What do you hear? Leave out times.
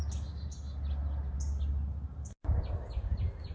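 Songbirds chirping outdoors.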